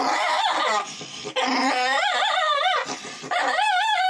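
A small wet dog whining and howling in long, wavering, high-pitched cries, three in a row, in distress at being given a bath.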